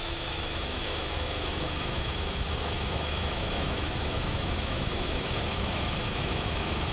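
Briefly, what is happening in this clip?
Ryobi cordless drill with a 3/8-inch bit boring through two layers of sheet metal, a dash patch panel and the support beneath it, to make rosette-weld holes.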